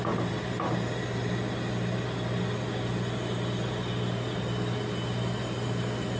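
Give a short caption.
Steady low hum of a rolled-ice-cream cold-plate machine running.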